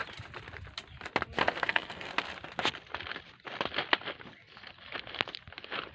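Irregular cracking and crackling of twigs and small fruit-laden branches being snapped and shaken in a tree canopy, with rustling between the sharper snaps.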